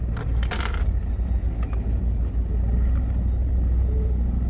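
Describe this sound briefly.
Tiers and lid of a miniature stainless-steel steamer pot clinking lightly against each other as they are picked up and stacked, a handful of short metallic clinks, over a steady low hum.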